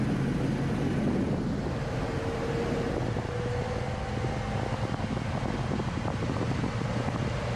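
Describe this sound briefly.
A 1995 Ford Super Duty brush truck driving, heard from a camera on its hood: a loud, steady rush of wind and road noise over a low engine drone.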